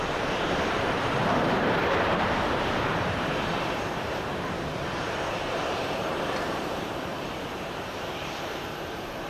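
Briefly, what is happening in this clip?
Twin jet engines of a Hawaiian Airlines Airbus A330-200 just after touchdown, running through the landing roll-out.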